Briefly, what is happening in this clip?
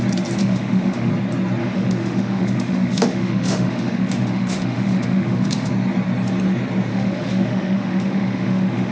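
Escabeche sauce simmering in a pan: scattered small pops and squishy sounds.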